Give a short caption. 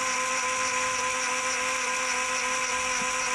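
Small LEGO electric motor running steadily, driving a Technic chain and sprockets that raise the lift's forks.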